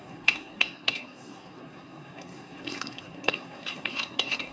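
A cooking spoon clinking and scraping against a plate and a pan of simmering beans: three sharp clicks about half a second in, then a run of quick taps and scrapes in the last two seconds.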